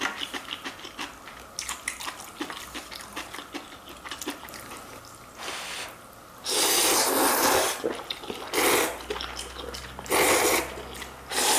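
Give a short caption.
Two people eating Shin Ramyun noodles, close-miked.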